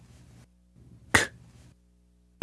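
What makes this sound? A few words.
voice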